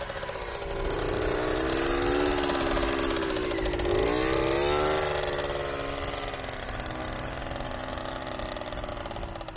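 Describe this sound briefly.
Fantic trials motorcycle engine revving under a rider on the move: its pitch dips and climbs several times.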